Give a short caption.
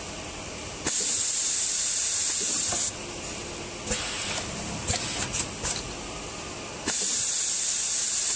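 Automatic vertical liquid packing machine for cooking oil running through its cycle.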